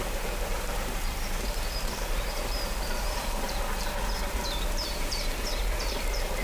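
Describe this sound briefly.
Small birds singing in runs of quick, high chirps. Under them is the low rumble of a distant steam locomotive.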